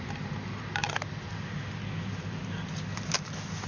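Steady low hum of distant factory machinery, with a few short clicks and rustles as a knife is handled in its sheath, about a second in and again a little past three seconds.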